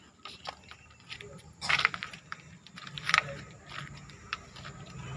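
Footsteps crunching on gravelly dirt, a few uneven crunches and clicks with the loudest about one and a half seconds in and again about three seconds in, over a faint low hum.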